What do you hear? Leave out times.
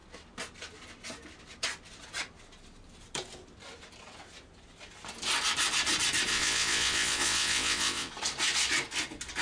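Hand sanding of a metal bicycle frame tube with abrasive paper: rapid back-and-forth rubbing strokes scouring old paint off toward bare metal. A few light handling knocks come first.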